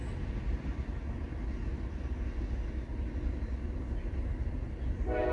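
Low, steady rumble of a passing train heard from inside a closed truck cab. About four and a half seconds in, a train horn starts sounding a steady chord.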